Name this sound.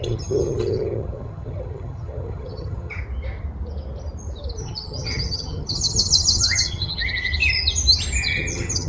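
rain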